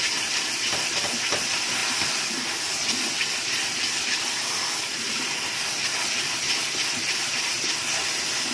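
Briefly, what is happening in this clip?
Tap water running steadily through basmati rice in a stainless-steel mesh strainer and splashing into a stainless-steel sink as the rice is rinsed.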